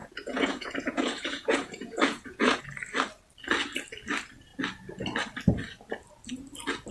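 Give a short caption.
A person chewing a mouthful of fish curry and rice.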